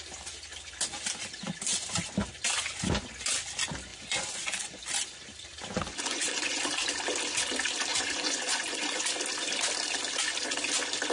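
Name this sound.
hoe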